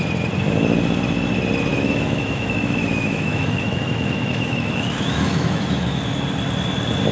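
Turbocharged Subaru Impreza STi flat-four with a GT35R turbo running at low revs on the drag strip start line, swelling with light throttle about half a second in and again near the end, just before the launch. A thin steady whine sits above the engine sound.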